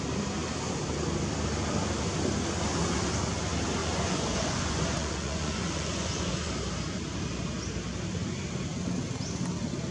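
Steady outdoor background noise, a constant rumble and hiss with no distinct event standing out.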